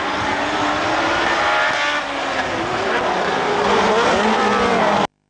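Rallycross cars racing at full throttle: several engine notes rising and falling as the cars accelerate and change gear, loudest from about three and a half seconds in as a car passes close by. The sound cuts off abruptly about five seconds in.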